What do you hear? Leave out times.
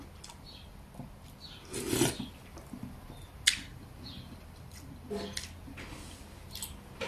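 Metal spoon and fork clinking and scraping against a plate and a bowl while eating.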